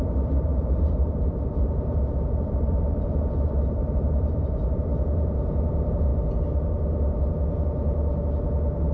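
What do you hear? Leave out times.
ÖBB diesel railcar running, heard from the driver's cab: a steady engine drone with several held tones over a low rumble.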